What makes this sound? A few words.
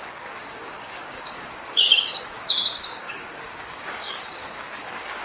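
bird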